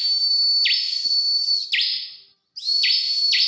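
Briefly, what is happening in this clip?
Bar-winged prinia (ciblek) singing.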